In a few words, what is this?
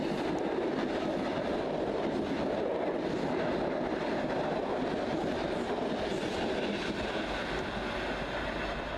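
passenger train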